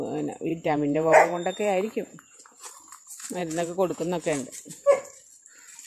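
A dog barking a few times, short loud barks, with a person talking.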